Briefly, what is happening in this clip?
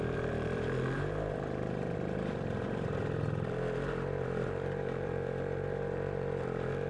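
Motorcycle engine running under way.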